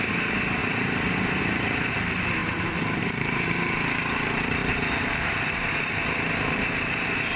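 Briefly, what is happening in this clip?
Motorcycle engines running at highway speed under heavy wind noise on a helmet-mounted camera's microphone.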